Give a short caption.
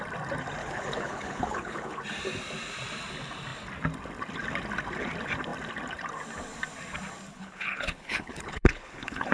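Scuba regulator breathing heard underwater.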